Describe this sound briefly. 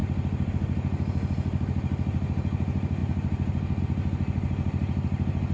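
Boat engine running steadily at a constant speed: an even, low drone that does not change.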